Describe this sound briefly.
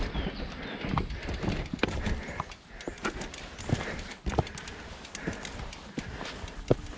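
Footsteps on a rocky dirt trail as a mountain bike is pushed uphill on foot, with irregular knocks and crunches from shoes and tyres on stones.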